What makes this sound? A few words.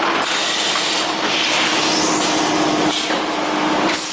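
vacuum forming machine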